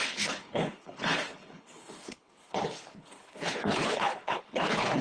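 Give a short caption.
A cat and a dog scuffling at a small stool: an uneven run of short, sharp bursts of noise and knocks as the cat swats and the dog lunges.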